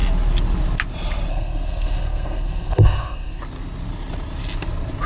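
Two knocks against a parked car, about two seconds apart: a short, sharp one, then a louder, deeper thump, the loudest sound here.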